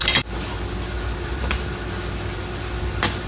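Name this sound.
crab shell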